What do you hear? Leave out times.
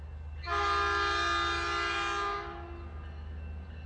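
An approaching Amtrak passenger train sounds its multi-note horn in three long blasts, the last the loudest, over a low rumble that builds as the train nears.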